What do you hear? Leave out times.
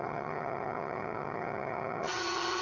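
Black & Decker handheld router with a round-over bit cutting along the corner of a wooden mast.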